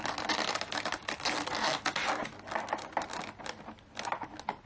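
Plastic packaging being handled, crinkling with many small clicks and scratches, quieter near the end.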